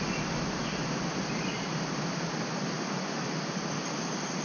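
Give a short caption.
Steady outdoor ambient hiss.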